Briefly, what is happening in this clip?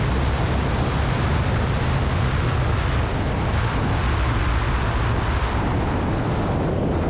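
Bajaj Pulsar 125's single-cylinder engine running hard on a full-throttle top-speed run, with heavy wind noise on the microphone.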